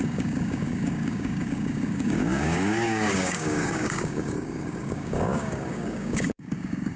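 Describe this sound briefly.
Trials motorcycle engine running steadily, with a few sharp revs that rise and fall quickly.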